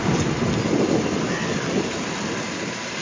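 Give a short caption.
A 1970s Chevrolet Camaro's engine revving and pulling away.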